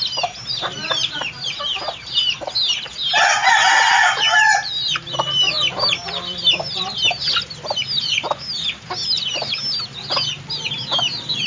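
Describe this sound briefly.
A brood of baby chicks peeping continuously, many short, high, falling-pitch peeps overlapping.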